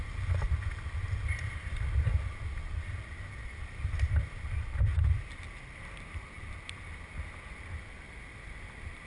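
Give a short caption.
Climber working up a poplar trunk on climbing spikes.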